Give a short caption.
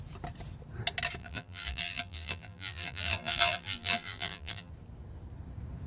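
Rag and a thin tool wiping and scraping grease and grime out of a BMW 120i's gearbox bellhousing. The sound is scratchy rubbing in irregular bursts, with small clicks against the metal casing.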